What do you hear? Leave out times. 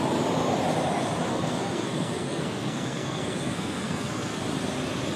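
Steady, even background rumble and hiss with no distinct events, running at a fairly constant level.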